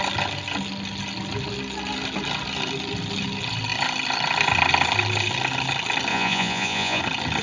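Motor-driven hammer handpiece chattering rapidly against a monel ring as it taps a knocked (ketokan) texture into the metal, with a steady motor hum underneath.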